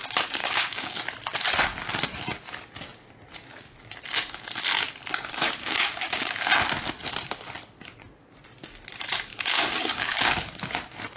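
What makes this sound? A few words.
foil wrapper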